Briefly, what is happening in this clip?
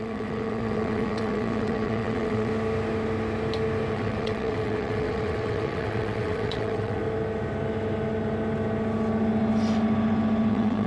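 Sherp N amphibious ATV's diesel engine idling steadily at about 1000 rpm under light load.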